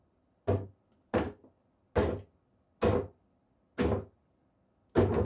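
A cloth rag slapped again and again against a gesso-primed painting board, about seven sharp slaps roughly one a second, knocking loose charcoal off the drawing before painting.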